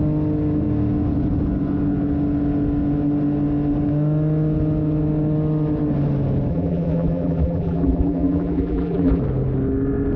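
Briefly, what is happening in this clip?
Can-Am three-wheeled motorcycle engine running at highway cruising speed.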